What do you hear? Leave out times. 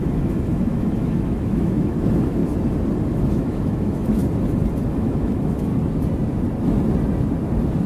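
Jet airliner at takeoff power, heard from inside the passenger cabin as a steady low rumble of engine and airflow noise.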